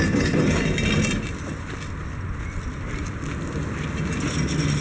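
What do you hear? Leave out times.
A heavy Mott flail mower dragged by hand over concrete and dirt, its steel body and loose flail knives scraping and rattling.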